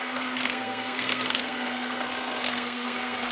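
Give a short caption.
Electric hand mixer beating egg yolks and sugar in a plastic bowl: the motor runs at a steady pitch, with the beaters ticking against the bowl.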